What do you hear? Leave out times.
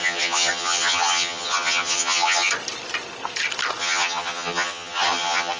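Water splashing and dripping in a metal pot as a cat paws at a live crucian carp in it.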